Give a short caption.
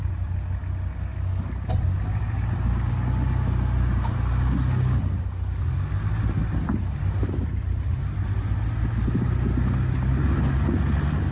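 Mitsubishi Pajero 4x4 engine running at low revs as it crawls over loose rocks.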